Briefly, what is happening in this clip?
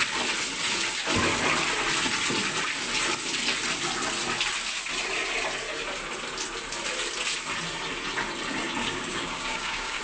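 Water running and splashing steadily in a tiled bathroom during a hair wash, with a few brief louder splashes.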